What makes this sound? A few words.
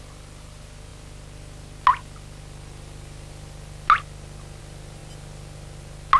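water drip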